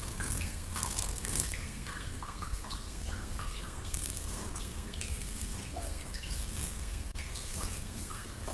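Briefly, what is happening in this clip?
Fingers rubbing and kneading through long hair against the scalp, giving a soft, crackling rustle in short irregular strokes. Scattered small water drips plink through it.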